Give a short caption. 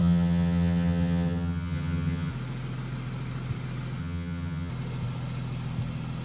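BMW N55 3.0-litre turbocharged straight-six idling just after being started.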